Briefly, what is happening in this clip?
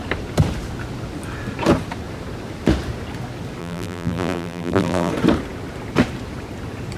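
Firewood logs knocking against each other and against a plastic tub as they are handled and set in, a series of sharp irregular knocks and clunks.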